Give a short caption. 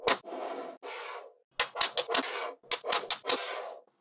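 Small magnetic balls clicking as they snap together.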